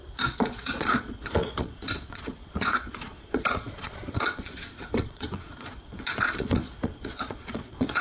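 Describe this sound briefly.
Stiff dough being kneaded by hand in a stainless steel bowl.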